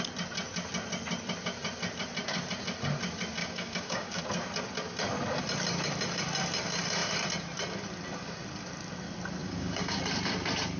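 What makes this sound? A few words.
hydraulic breaker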